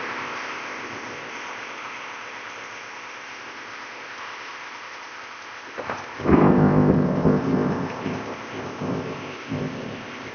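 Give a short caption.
Heavy rain with hail falling, a steady hiss.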